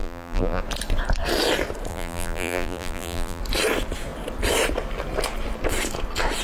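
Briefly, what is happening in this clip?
Close-miked eating sounds: a person biting and chewing a soft, sauce-glazed food, with many short, irregular bites and wet mouth smacks.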